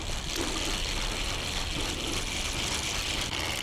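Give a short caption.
Rushing river water with a spinning reel being cranked on a retrieve, its gears whirring steadily.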